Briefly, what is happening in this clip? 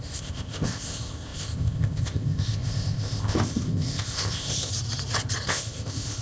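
Paper pages of a printed book being handled and turned: rustling and light clicks.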